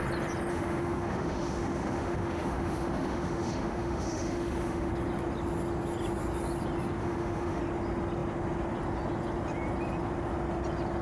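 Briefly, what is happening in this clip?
Steady jet airliner noise on an airport apron: a constant droning tone over a broad hum.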